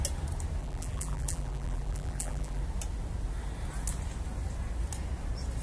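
Scattered sharp, irregular clicks and crackles over a steady low rumble.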